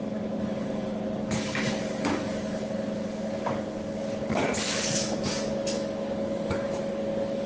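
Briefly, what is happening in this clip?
Four-station pneumatic rotary indexing table cycling.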